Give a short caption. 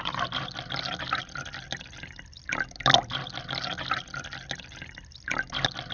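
Liquor poured in a thin stream over ice into a cut-glass tumbler.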